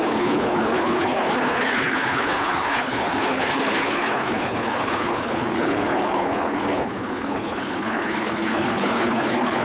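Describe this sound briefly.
Dirt-track modified race cars' V8 engines running hard at racing speed, the pitch rising and falling over and over as cars pass by on the oval.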